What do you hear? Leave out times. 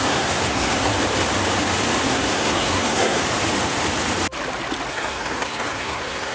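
A small waterfall pouring over rocks makes a steady rushing hiss.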